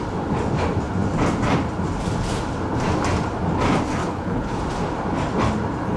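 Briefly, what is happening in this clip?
Tram heard from inside the car as it pulls away and gathers speed.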